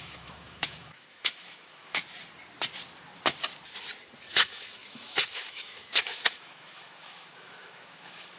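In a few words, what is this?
digging tool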